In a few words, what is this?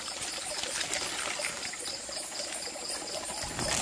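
water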